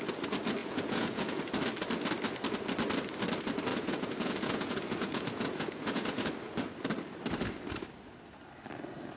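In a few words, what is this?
mortar fireworks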